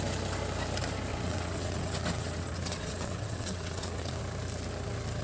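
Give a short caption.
Tractor engine running under load while it pulls a mounted disc plough through the soil.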